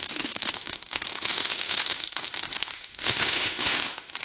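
Crinkling of a strip of thin clear plastic sachets of round resin diamond-painting drills as it is handled and turned, a dense irregular crackle that gets louder for about a second about three seconds in.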